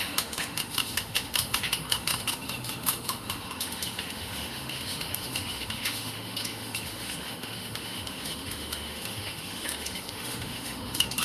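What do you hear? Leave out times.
Eggs beaten fast in a stainless steel cup, a rapid, even clinking of the utensil against the metal.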